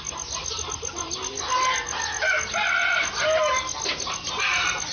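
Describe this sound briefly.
A flock of hens and roosters clucking and calling on and off while they peck at feed, with a rooster crowing.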